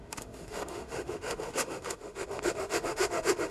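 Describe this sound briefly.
Hand flooring saw with a cut-off tip, sawing through a wooden flooring board in quick, even strokes.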